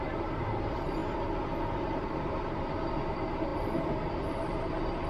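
Steady roar of a high-flame gas wok burner with the sizzle of chicken offal being stir-fried in the wok.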